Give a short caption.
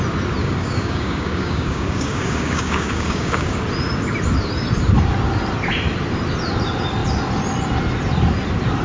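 Open-air ambience.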